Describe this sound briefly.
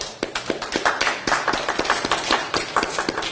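A small crowd clapping.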